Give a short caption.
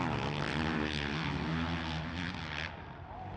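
Motocross bike engines revving hard, their pitch climbing and dropping as the riders work the throttle and shift.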